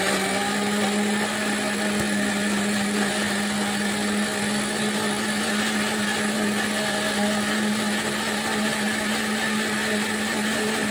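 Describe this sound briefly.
Wansa countertop blender switched on and running at one steady speed, blending a white liquid cream mixture.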